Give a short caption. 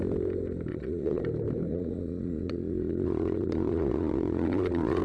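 1982 Honda XR200R's four-stroke single-cylinder engine on an off-road ride.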